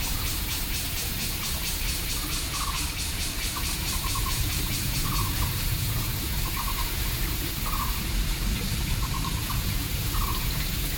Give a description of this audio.
The frogs, Cicadas called, Aircraft, Binaural recordings